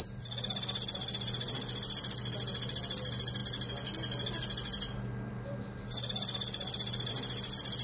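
A caged male kolibri ninja sunbird singing two long, fast, even, high-pitched trills of about four to five seconds each, with a pause of about a second between them. These are the rapid 'tembakan pelatuk' bursts that songbird hobbyists prize.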